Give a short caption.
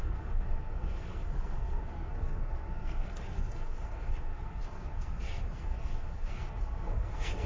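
Car's engine and tyre noise heard inside the cabin while driving a rough, patched road.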